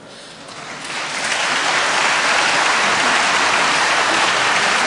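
Audience applause, fading in over the first second or two and then holding steady.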